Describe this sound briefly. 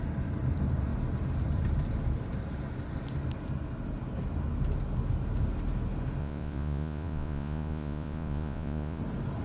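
Steady rumble of engine and road noise heard from inside a moving vehicle.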